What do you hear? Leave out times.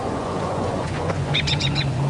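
Birds calling: short high chirps and whistles.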